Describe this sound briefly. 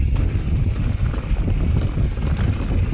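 Mountain bike ridden fast down a rocky trail: a deep wind rumble on the microphone, with tyres rattling over rocks and scattered sharp knocks from the bike.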